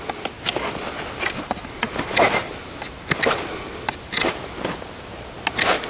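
Knife blade shaving a small stick of dry wood in short scraping strokes, roughly one a second.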